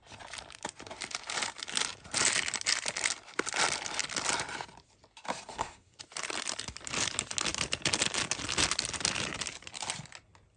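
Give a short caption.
Cardboard toy box being opened and the clear plastic bag around a die-cast Tomica toy crinkling and tearing. The rustling comes in two long spells, with a sharp click just before the first.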